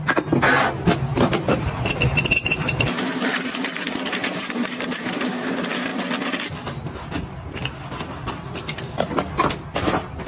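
Clicks and light knocks from a plastic dispenser cap and glass containers. Then, about three and a half seconds in, a steady hiss of fine table salt poured from a plastic bag into a glass jar, lasting about three and a half seconds. It is followed by scattered clicks and taps of plastic canisters and lids set down on a countertop.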